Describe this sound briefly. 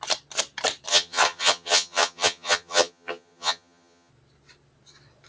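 A deck of tarot cards being shuffled in the hands.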